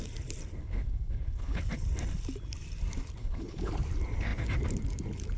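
Wind rumbling on the microphone, with scattered small clicks and rattles from a fishing reel being cranked.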